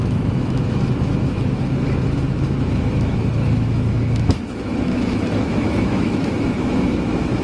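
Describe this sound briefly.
Cabin noise of a Boeing 757 taxiing: a steady engine drone with a low hum and rumble, heard from inside the cabin.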